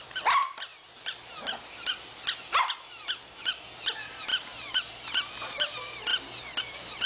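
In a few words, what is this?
toy dog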